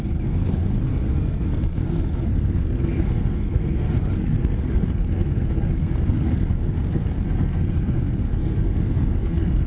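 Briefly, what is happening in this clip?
Jet airliner cabin noise on descent: a steady low rumble of engines and airflow, even in level throughout.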